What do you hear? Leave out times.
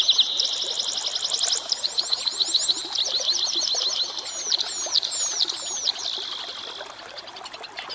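A small songbird singing long phrases of very fast, high, rapidly repeated trilling notes.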